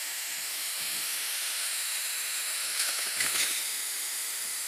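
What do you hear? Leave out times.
Garden hose spraying water in a steady hiss.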